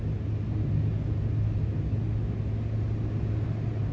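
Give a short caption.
Steady low rumble of road and engine noise inside a car cruising on a slushy, snow-covered expressway.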